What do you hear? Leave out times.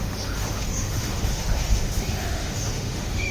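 A family of smooth-coated otters calling to each other with many short, high, falling chirps and squeaks.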